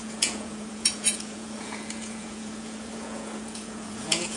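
A knife clinking against a china plate as a glazed lemon loaf is cut: a few sharp clinks near the start and two more near the end, over a steady low hum.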